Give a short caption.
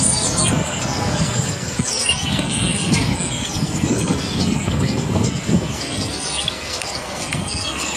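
Small birds chirping and twittering over a steady low rumble of outdoor background noise.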